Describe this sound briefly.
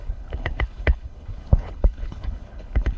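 Kayak paddle strokes splashing and water slapping against a sit-on-top kayak, in irregular splashes, over a steady low wind rumble on the microphone.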